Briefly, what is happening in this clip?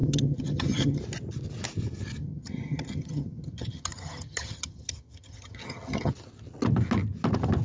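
Fishing line being hand-wound around a jug-fishing float while a hooked fish is hauled in: scraping and clicking of hands and line against the float.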